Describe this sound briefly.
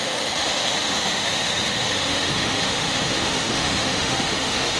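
A boat engine idling steadily.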